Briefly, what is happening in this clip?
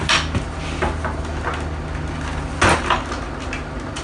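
Sharp knocks and clicks of a replica pulse rifle's parts being handled and set down on a wooden table: about eight separate knocks.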